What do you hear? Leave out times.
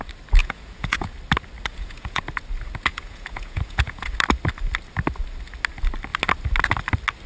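Raindrops striking the camera housing in a storm.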